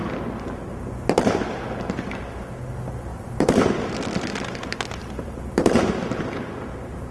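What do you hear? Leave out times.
Brothers Pyrotechnics 'Exploding Cherries' 16-shot combination roman candle firework cake firing its shots one after another.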